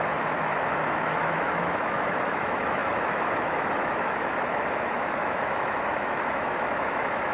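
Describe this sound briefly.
Diesel engine of a parked Seagrave fire engine idling steadily, mixed with constant street noise.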